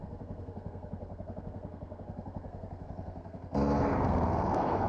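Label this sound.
motorcycle engine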